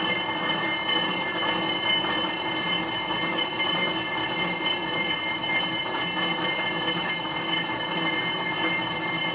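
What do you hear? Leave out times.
Stationary exercise bike pedalled hard: a steady whir with several constant high whining tones, holding even throughout.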